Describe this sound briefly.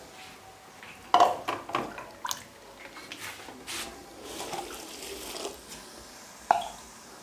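Hands swishing and rubbing small dried sardines (omena) in water in a metal pot, with scattered splashes and knocks against the pot.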